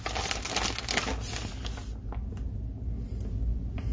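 Plastic packaging crinkling as a hand takes shredded cheese out of it for about the first two seconds, then a few faint clicks, over a steady low hum.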